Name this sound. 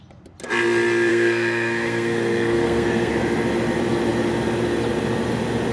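AC condenser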